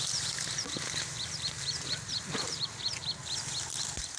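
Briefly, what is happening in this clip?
Dry reed stalks rustling as they are pushed aside, with several sharp snaps and cracks.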